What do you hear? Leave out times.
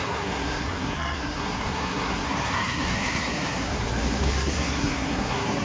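City street traffic.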